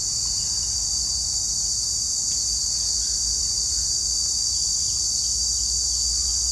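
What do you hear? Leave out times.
A steady, high-pitched drone of insects shrilling in the park trees, unbroken throughout, over a low rumble.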